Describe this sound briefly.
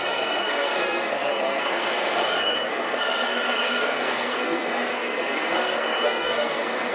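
Radio-controlled scale model wheel loader (Liebherr L576) working: a steady whine of small electric motors and gearing, with thin high tones that break off briefly now and then.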